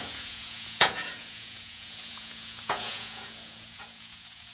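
Shrimp sizzling in butter on a Blackstone flat-top griddle while a metal spatula stirs them, a steady hiss broken by three sharp clicks of the spatula against the griddle: at the start, about a second in, and near three seconds.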